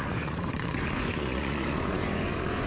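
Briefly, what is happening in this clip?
Yamaha YFZ450R's single-cylinder four-stroke engine running hard at race pace, loud, its pitch repeatedly climbing and dropping back as the throttle is worked on and off.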